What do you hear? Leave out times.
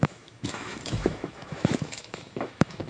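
Handling noise: scattered sharp clicks, taps and rustling as toy cars and the phone are handled.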